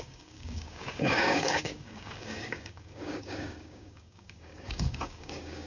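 Handling noise from a gloved hand pressing and shifting a plastic shower drain clamping ring down onto a rubber shower pan liner, with one louder rustle about a second in and a soft thump near the end.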